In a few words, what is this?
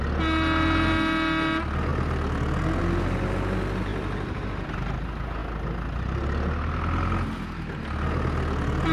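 vehicle horn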